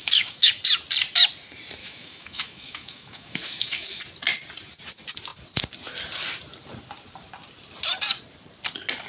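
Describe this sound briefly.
Cricket chirping in a steady, rapid high-pitched pulsed trill.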